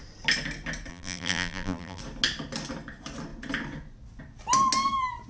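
Toy frying pan and play food clattering on a plastic children's play kitchen: a string of light clicks and knocks. About four and a half seconds in, a short high tone rises slightly and fades.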